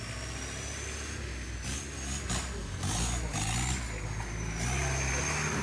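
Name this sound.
car engine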